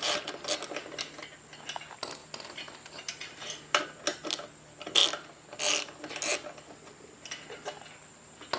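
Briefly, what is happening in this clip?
Irregular light metallic clicks and rubbing from bolts on a motorcycle's rear luggage rack being loosened and turned by hand.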